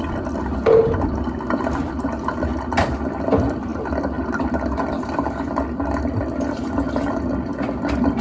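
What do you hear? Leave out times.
Bunn VPR Series commercial pour-over coffee maker brewing: hot coffee streaming and dripping from the brew funnel into a glass decanter as the pot fills.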